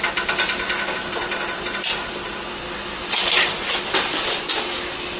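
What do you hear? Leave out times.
Light clicks from an oven's controls being set to preheat.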